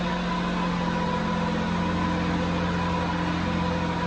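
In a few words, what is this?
truck engine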